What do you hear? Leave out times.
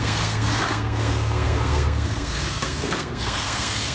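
A mason's straightedge scraping along wet cement plaster on a beam, cutting back the excess to level the coat. A continuous rough rubbing.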